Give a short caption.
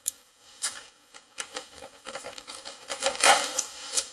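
Keys of a Toshiba Satellite C655 laptop keyboard clicking and the plastic keyboard tapping as fingers press down across it to seat it. Irregular clicks.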